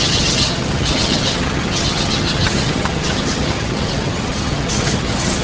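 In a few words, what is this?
forest ambience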